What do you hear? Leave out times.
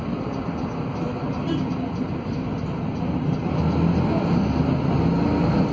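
Mercedes-Benz OC500LE city bus heard from inside the cabin: its OM936 six-cylinder diesel idling steadily while the bus waits.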